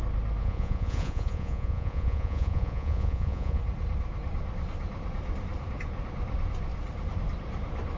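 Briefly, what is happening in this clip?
Scania S500 truck's six-cylinder diesel heard from inside the cab while cruising: a steady low drone mixed with tyre and road noise.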